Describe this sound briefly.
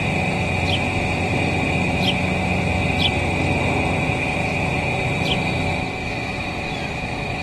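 Outdoor field ambience: a steady, high-pitched insect chorus like crickets trilling.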